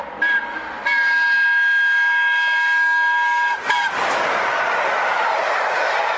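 The whistle of the Peppercorn A1 Pacific steam locomotive 60163 Tornado, sounding two short toots and then a long blast of several tones lasting about three seconds. It cuts off about three and a half seconds in as the locomotive and its coaches rush past close by at speed, with a loud, steady roar of wheels on rails.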